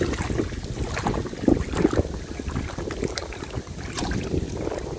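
A hooked seigo (young Japanese sea bass) splashing and thrashing at the water surface, heard as irregular small splashes and clicks over wind rumbling on the microphone. The splashes are loudest about two seconds in.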